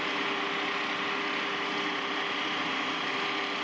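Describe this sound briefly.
Electric stand mixer running steadily, its wire whisk beating egg whites in a stainless steel bowl while caster sugar is added for meringue.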